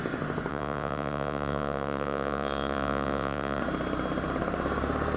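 Yamaha R15 motorcycle's single-cylinder engine running under way with a rapid, even pulse, slowly getting louder as the bike picks up speed.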